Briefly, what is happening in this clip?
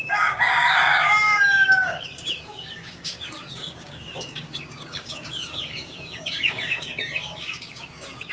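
Young Aseel chickens and chicks peeping and clucking all through.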